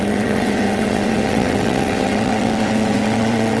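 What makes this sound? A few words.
motorboat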